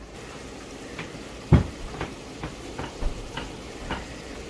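Wooden rolling pin rolling out rounds of goja dough on a stone countertop: a string of light knocks and taps, with one louder thump a little under two seconds in, over a steady faint hiss.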